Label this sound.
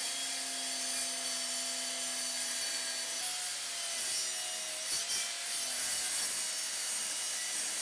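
table saw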